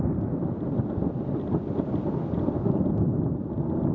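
Thunder from a lightning strike rumbling, a deep continuous roll without distinct cracks.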